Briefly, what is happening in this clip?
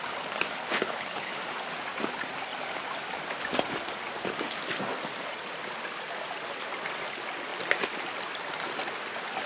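A small spring-fed mountain creek running steadily over rocks, with scattered clicks and knocks of footsteps on the stones of the creek bed.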